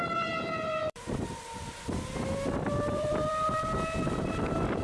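Outdoor tornado warning siren wailing over gusty wind on the microphone, the sign of a tornado warning in force. Its pitch sags slightly, the sound breaks off abruptly about a second in, and then the siren tone climbs slowly again.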